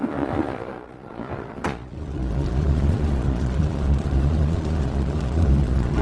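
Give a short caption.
A few clicks and knocks.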